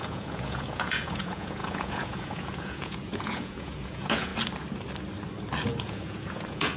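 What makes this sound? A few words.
ladle stirring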